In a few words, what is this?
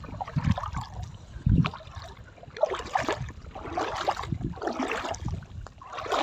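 water splashing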